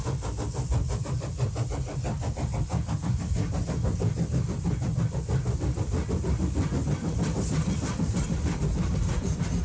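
Car driving along a road, heard from inside the cabin: steady engine and tyre noise with a high hiss.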